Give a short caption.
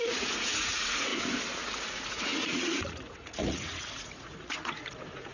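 Dried red chillies and ground spices frying in oil in a large iron kadai, stirred and scraped with a metal ladle.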